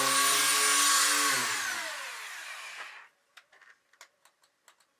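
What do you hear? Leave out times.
Electric belt sander running at full speed.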